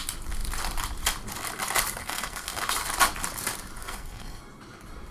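Shiny plastic trading-card pack wrapper crinkling as it is pulled and torn open by hand: a run of irregular crackles that dies down about four and a half seconds in.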